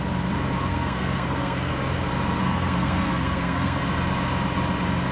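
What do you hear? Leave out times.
Diesel engines of hydraulic excavators running steadily while a bucket tears down a building, with crunching and cracking of breaking masonry and wood.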